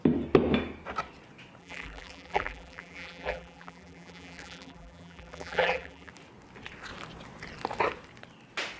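Stiff cookie dough being worked in a floured wooden bowl, squelching and slapping in short irregular bursts. The loudest come about half a second in and about five and a half seconds in.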